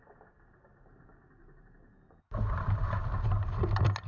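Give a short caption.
Mountain bike ridden along a dirt trail, heard from a camera on the rider: wind buffeting the microphone with a steady low rumble, and the bike clattering and rattling over the ground with many sharp knocks.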